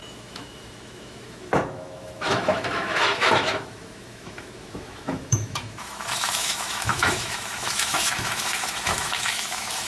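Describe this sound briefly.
Breakfast being made in a kitchen.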